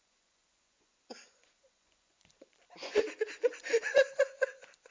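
A person laughing in a quick run of about seven giggles, about four a second, starting a little past the middle and trailing off at the end.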